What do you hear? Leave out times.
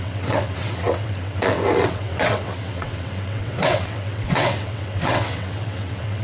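Kitchen knife cutting mango on a plastic cutting board: scattered taps and scrapes of the blade against the board.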